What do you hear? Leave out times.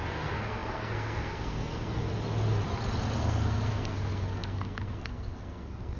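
A car passing on the road.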